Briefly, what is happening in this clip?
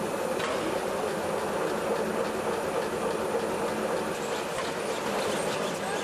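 Chocolate fold-wrapping machine (HRZD-W450) running with a steady mechanical clatter.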